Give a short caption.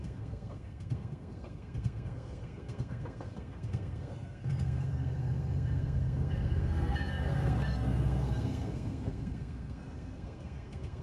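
Freight train of empty coal hoppers rolling past close by, a continuous rumble with the wheels clattering over the rail joints.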